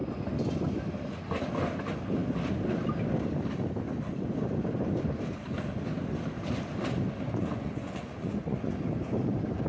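Tram running on its rails: a steady low rumble broken by irregular sharp clacks from the wheels.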